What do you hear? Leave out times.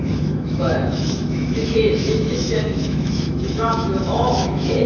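A woman speaking into a handheld microphone, indistinct at a distance, over a steady low hum.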